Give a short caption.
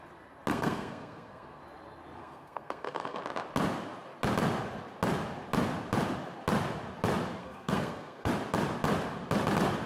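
Fireworks exploding: a few scattered bangs.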